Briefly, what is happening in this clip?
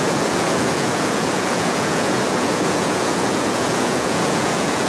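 Whitewater rapid on the Colorado River: big waves of muddy water churning and crashing, a loud, steady rush that does not let up.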